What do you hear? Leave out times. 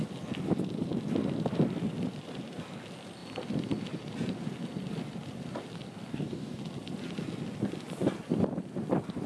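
Wind buffeting the microphone of a moving bicycle rider, over the steady low running of a diesel locomotive alongside, with scattered small clicks and crunches from the tyres on the gravel trail.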